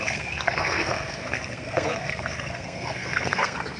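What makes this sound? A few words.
wading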